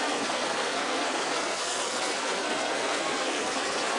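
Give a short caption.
Small woodland creek running and splashing over rocks and little cascades, a steady rush of water.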